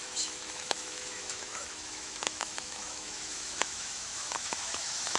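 Steady rain falling on wet pavement, heard as a constant hiss, with a scattering of sharp ticks through it.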